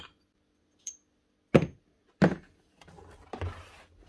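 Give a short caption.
Steel bolts and tools clinking and knocking against the breaker hammer's metal housing as the housing bolts are fitted.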